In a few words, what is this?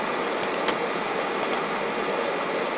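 clicks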